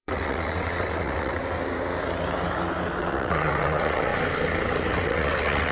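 Rescue helicopter flying low, a steady throbbing rotor noise that cuts in just after the start and grows louder a little past halfway.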